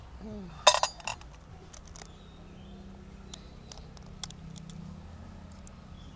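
A curved knife blade cracking off the back ends of small snail shells: sharp clicks and crunches, with shells clinking against one another. The loudest crack comes about half a second in, and lighter clicks follow now and then over a faint steady low hum.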